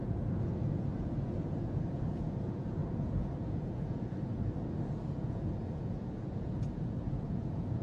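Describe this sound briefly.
Steady road and engine rumble heard inside a moving car's cabin, with tyres running on a snow-covered road.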